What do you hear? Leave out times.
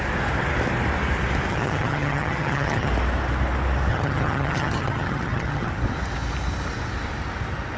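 Steady road traffic noise with a heavy low rumble.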